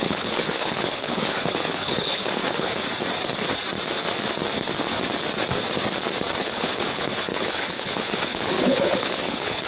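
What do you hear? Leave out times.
Heavy rain pattering densely on the tarp over a tent, heard from inside the tent. A steady, high-pitched pulsing tone runs above the rain.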